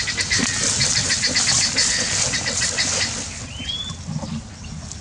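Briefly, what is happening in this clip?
A dog with its nose pushed into a burrow in grass, sniffing and scrabbling at it in three long bouts of rapid, scratchy rustling.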